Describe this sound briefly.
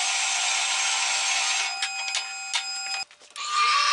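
Hand-held power tool running with a steady high whine, in two long stretches.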